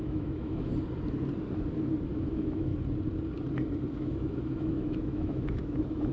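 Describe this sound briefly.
Steady wind rumble and tyre-on-tarmac road noise from a camera mounted on a moving road bicycle, with motor traffic passing on the road alongside.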